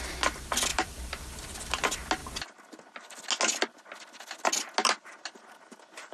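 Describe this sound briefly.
Chef's knife slicing a nori-wrapped sushi roll on a wooden cutting board: a series of short, sharp cuts and taps as the blade goes through the seaweed and meets the board.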